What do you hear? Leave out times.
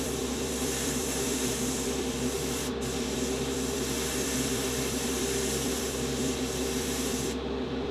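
Gravity-feed airbrush spraying a steady hiss of air and paint, lightening the grey on individual panels.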